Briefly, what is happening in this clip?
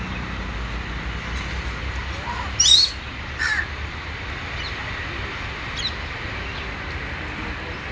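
Outdoor ambience with scattered short bird calls.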